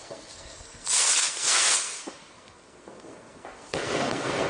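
Two Zink Z1 bouquet fireworks rockets. About a second in come two loud hissing rushes. Near the end two sharp bangs follow close together as the rocket heads burst, trailed by a longer, rougher stretch of noise.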